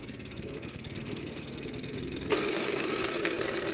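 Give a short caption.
Late-1940s Atco Lightweight 12-inch cylinder lawn mower, its small petrol engine running steadily as it is pushed through long grass.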